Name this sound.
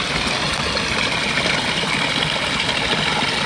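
stream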